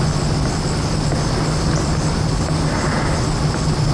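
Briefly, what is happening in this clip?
Steady high chirring of insects, with faint clicks and scrapes of a stirrer working through a can of paint and a low steady hum underneath.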